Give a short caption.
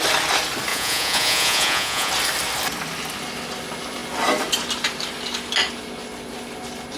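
Chicken pieces sizzling in thick chilli gravy in a metal frying pan on high heat while a metal spatula stirs them, scraping and clinking against the pan.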